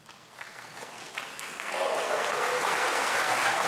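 Audience applause in a lecture hall: scattered claps build up over the first two seconds, then become loud, dense applause.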